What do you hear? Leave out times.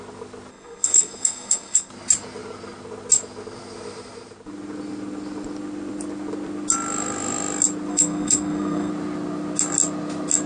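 Magnetic ballast of a worn-out 20 W fluorescent tube humming steadily.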